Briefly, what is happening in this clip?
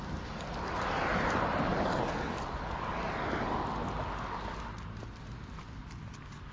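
Rhythmic footsteps on pavement as a person walks with two huskies on a leash, with leash and clothing rustle.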